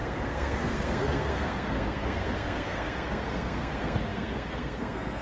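Steady city road traffic, a low rumble of passing vehicles that swells briefly about half a second in.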